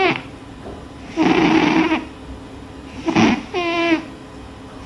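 Sleeping cat snoring, a breath about every two seconds. The breaths alternate between a squeaky whistle that bends in pitch and a raspy snore.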